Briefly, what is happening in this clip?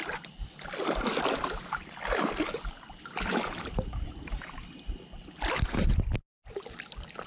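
Water sloshing and splashing in shallow, reedy water, with wind buffeting the microphone in low thumps.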